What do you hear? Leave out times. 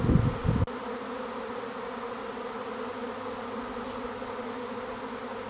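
Swarm of wild honeybees buzzing, a steady hum from many bees flying around the cluster.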